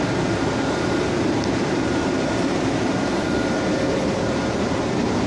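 Steady interior noise of a Transtech Artic low-floor tram: an even low hum and rush, with faint thin whines held above it.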